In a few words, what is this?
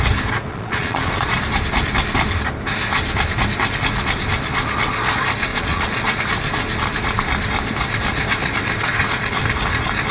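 sandpaper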